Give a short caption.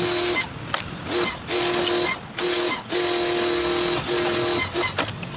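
Electric pressure washer spraying water, a steady motor hum under a loud hiss. It cuts out briefly many times, as in short trigger releases.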